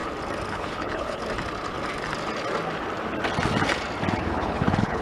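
Steady road and wind noise from riding a bicycle along a paved street, with louder low rumbling between about three and four and a half seconds in.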